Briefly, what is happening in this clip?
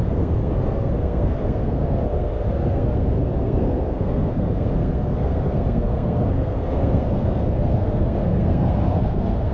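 A car driving at expressway speed: steady road and wind noise with a heavy low rumble.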